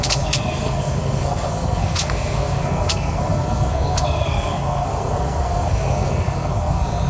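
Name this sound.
outdoor ambience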